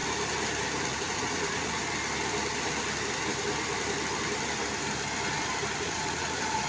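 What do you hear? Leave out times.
An engine running steadily at one even speed, with no change in pitch or load: the power unit of a sand-piling rig at work.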